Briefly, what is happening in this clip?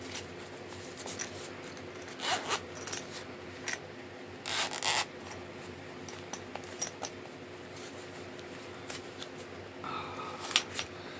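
Zipper on a black fabric zippered knife pouch being pulled open in a few short strokes, with rustling and light clicks of the pouch being handled.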